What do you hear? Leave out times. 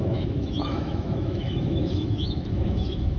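Small birds chirping, short high notes repeated again and again, over a steady low rumble.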